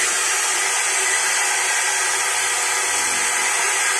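Maktec MT580 circular saw's brushed motor running steadily at full speed with no load, a constant whine and hiss. This is a test run after the armature was refitted and new CB-303 carbon brushes were fitted, checking whether the brushes still throw heavy sparks; here the sparking is back to normal.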